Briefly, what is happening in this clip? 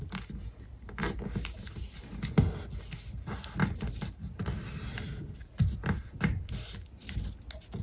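Origami paper being folded and creased by hand: irregular rustling and scraping of the paper against the tabletop.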